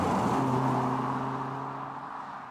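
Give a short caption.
A car driving past.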